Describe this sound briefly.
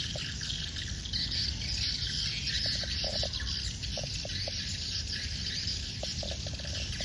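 A large flock of small birds chirping and twittering in a dense, continuous high chorus.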